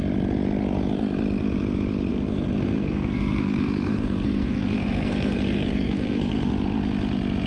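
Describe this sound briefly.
A small engine runs at a steady high speed, holding one constant droning pitch.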